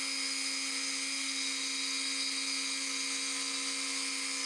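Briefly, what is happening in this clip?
Dremel rotary tool running steadily at about 15,000 RPM, a steady high-pitched whine, as its 60° V-bit mills a thread into a slowly turning beech dowel on the lathe.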